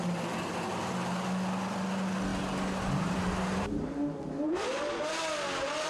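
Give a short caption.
Lamborghini Murciélago V12 running loud at held revs.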